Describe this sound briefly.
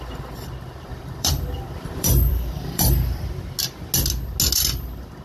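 Hammer striking a steel punch held in tongs, driving holes through the tang of a knife blank forged from an old file on an anvil.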